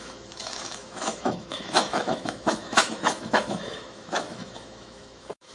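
Plastic squeeze bottle squirting milk onto a sponge cake layer to moisten it: a run of faint, irregular squishes and clicks that stops about four seconds in.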